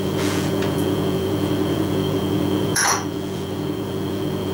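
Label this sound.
cup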